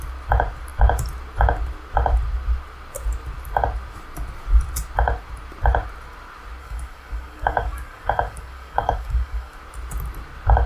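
Irregular clicking of a computer mouse and keyboard: single sharp clicks, often about half a second apart, with short pauses between runs.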